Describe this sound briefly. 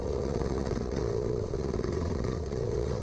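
Dirt bike engine running hard on the move, heard from the bike itself, its pitch rising and falling as the throttle opens and closes.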